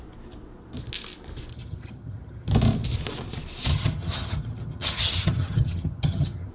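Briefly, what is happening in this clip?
Scattered small clicks and taps of a screwdriver and tiny screws as the screws holding a Lenovo U310 laptop's battery are taken out and set down on a tabletop.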